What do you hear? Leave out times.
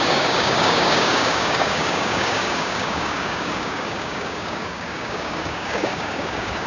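Floodwater rushing and sloshing through a flooded street.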